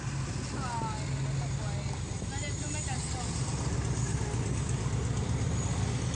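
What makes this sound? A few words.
motorcycle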